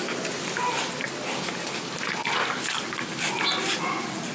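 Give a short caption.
Dogs play-fighting, faint.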